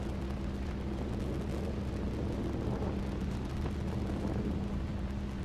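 Steady, even roar of the Voskhod rocket's engines as it climbs away after liftoff.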